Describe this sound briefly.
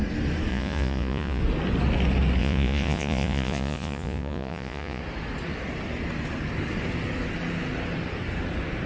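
City street traffic: cars passing at intervals over a steady background rumble.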